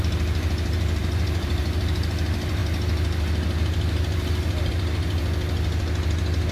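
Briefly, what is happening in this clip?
Boat engines running steadily at low speed: a loud, deep, even rumble with a fast throb that does not change.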